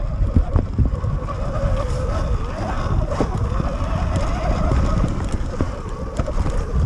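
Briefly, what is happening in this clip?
Sur-Ron X electric dirt bike climbing a dirt trail: a thin, wavering whine from its electric motor and drivetrain under heavy wind buffeting on the microphone, with scattered knocks as the bike rides over bumps.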